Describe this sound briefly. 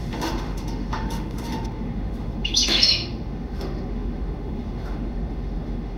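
Sparrows giving scattered short chirps.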